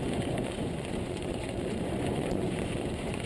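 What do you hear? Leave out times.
Wind rumbling on the microphone and tyres rolling over gravel as a mountain bike is ridden along.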